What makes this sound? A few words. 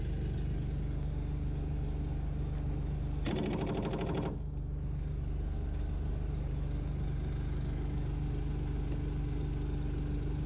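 air compressor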